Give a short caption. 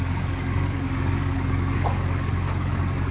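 JCB 3DX backhoe loader's diesel engine running steadily under load while the backhoe digs and dumps soil and stones into a tractor trolley, with knocks and the rattle of falling earth and rock.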